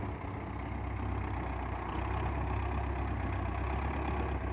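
Belarus 510 tractor's diesel engine running steadily while it works its front loader.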